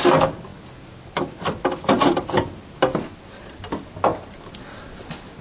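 A scatter of short clicks and small knocks, irregularly spaced, made by hands handling parts at the CPU heatsink on a motherboard inside a desktop PC case.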